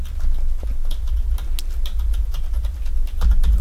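Typing on a computer keyboard: a quick, uneven run of key clicks as a web address is entered.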